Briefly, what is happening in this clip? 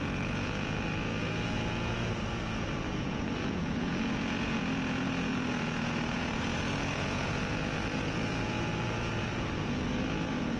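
Onboard sound of a small dirt-track racing car's engine running at low revs while rolling slowly. The pitch holds steady and rises and dips gently a few times.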